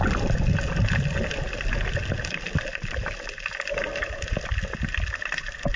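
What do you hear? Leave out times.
Underwater sound picked up by a diver's camera.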